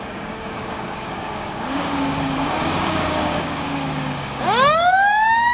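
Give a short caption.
Fire engine approaching with its diesel engine running and growing louder.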